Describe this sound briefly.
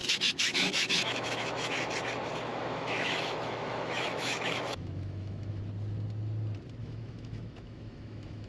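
An ice scraper scraping frost off a car windshield in quick, repeated strokes.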